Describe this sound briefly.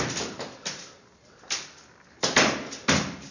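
Floor tiles cracking and popping loose from the floor.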